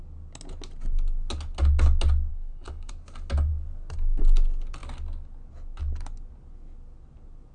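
Computer keyboard keys and mouse buttons clicking irregularly, in small clusters, with a few dull low thumps.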